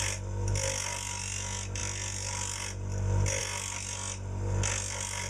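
Electric bench grinder running with a steady motor hum while a small steel armature is pressed against the grinding wheel in repeated passes, each pass a harsh hissing grind of metal on the stone, with short breaks between passes.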